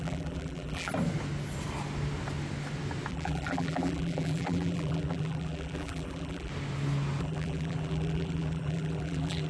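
A few light clicks and knocks as the plastic air-cleaner cover of a Predator 212cc small engine is pushed down over the filter and seated, over a steady low hum.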